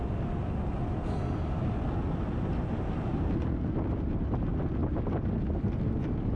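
Wind buffeting the microphone of a moving velomobile, over a steady low road and tyre rumble, with a few faint ticks about three and a half to five and a half seconds in.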